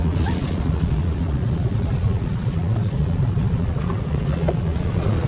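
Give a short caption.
Steady insect chorus, a continuous high buzz that does not let up, over a low background rumble, with a few faint clicks and calls scattered through it.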